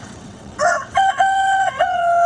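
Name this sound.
rooster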